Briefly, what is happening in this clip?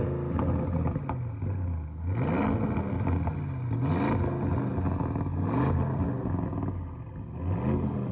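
Audi C8 RS7's twin-turbo V8 exhaust, fitted with a 034Motorsport Res-X resonator delete, being revved while stationary.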